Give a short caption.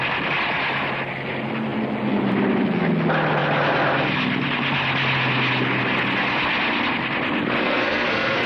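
Wartime air-combat soundtrack: aircraft engines droning with falling pitch, under long bursts of gunfire that start suddenly a few times.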